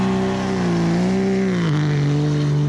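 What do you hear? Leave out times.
Diesel Dodge Ram pickup doing a burnout.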